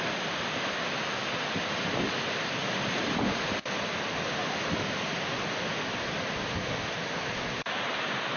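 Steady rushing noise of ocean surf and wind on the microphone, with a few low muffled bumps; the sound cuts out for an instant twice.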